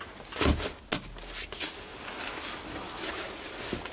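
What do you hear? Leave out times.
Outdoor gear being handled and packed: scattered sharp metal clinks and knocks.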